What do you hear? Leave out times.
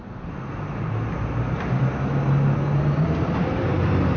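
Bus engine running as the bus comes close.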